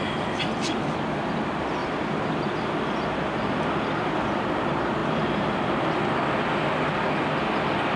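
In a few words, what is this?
ocean surf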